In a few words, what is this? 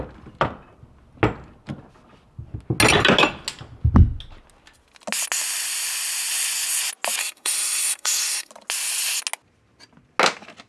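spray can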